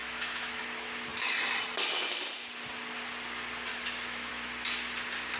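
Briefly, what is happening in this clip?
Wrench clinking and ticking against the steel housing of a corn milling machine as its bolts are tightened.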